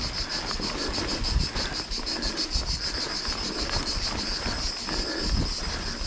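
Cicadas buzzing in a steady, rapidly pulsing high drone, over a low rumble with a few sharp clicks.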